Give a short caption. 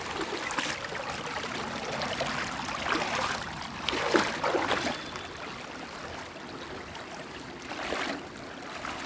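Shallow river water running over a pebble bed.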